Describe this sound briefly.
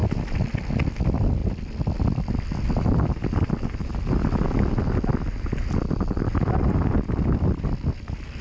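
Mountain bike rolling over a rough dirt trail, with tyre noise and the bike rattling and knocking over bumps, and wind buffeting the microphone.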